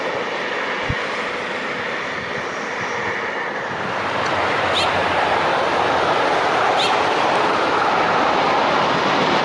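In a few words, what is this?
train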